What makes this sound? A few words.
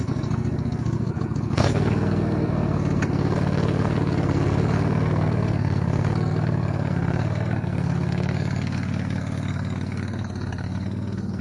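lawn tractor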